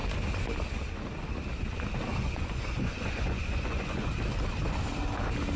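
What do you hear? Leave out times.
Mountain bike rolling fast down a dirt forest singletrack: tyre noise on earth and leaf litter, wind on the microphone, and the rattle and knocks of the bike over roots and bumps.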